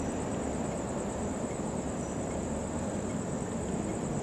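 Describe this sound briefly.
Crickets chirring in a steady high trill.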